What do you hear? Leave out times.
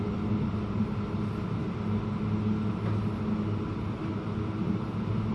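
Steady low hum and rumble heard inside a Queensland Rail SMU electric train as it runs slowly alongside a station platform on arrival.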